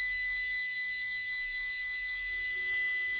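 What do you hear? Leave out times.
Solar inverter's fault alarm buzzer sounding one continuous high-pitched tone.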